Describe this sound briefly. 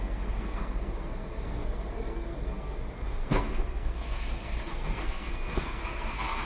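Car engine and tyres giving a steady low rumble, heard inside the cabin as the car drives slowly through the enclosed wagon of a car-carrying train.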